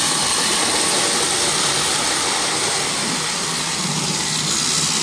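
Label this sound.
toy train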